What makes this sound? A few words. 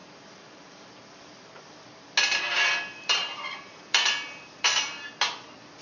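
kitchen utensil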